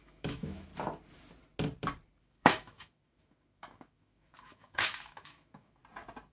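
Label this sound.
power drill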